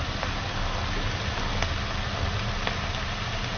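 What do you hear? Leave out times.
Chicken pieces sautéing in oil in a glass pot on a gas burner: a steady frying sizzle with scattered small pops.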